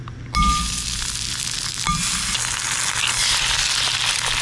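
Food frying in a hot pan over a campfire. A metal clink about half a second in as the sizzle starts, a second clink about two seconds in, then a steady sizzle that grows slightly louder.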